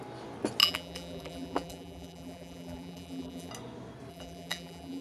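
Metal spoon and fork clinking against a glass bowl and a plate while food is served and mixed: a quick cluster of clinks about a second in, another a second later, and a single one near the end.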